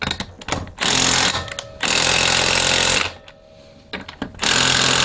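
Cordless impact wrench hammering on old seized ATV wheel lug nuts: a few short trigger blips, then three bursts of rapid impacting, the last and longest starting near the end.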